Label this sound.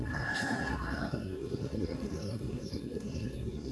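rooster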